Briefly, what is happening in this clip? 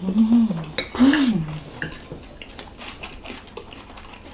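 Close-up eating sounds: chewing, with small clicks of chopsticks and spoons against bowls and the pan.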